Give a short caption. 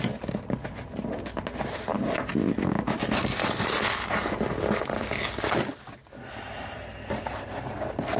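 Cardboard shipping box being opened by hand: packing tape tearing and cardboard flaps rustling, crackling and scraping.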